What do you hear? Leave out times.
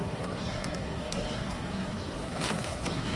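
Cat eating dry kibble from the ground.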